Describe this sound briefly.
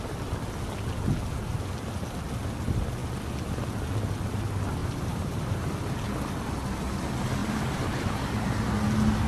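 Steady heavy rain pattering on an umbrella overhead and on wet pavement.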